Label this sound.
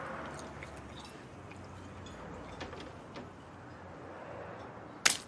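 room ambience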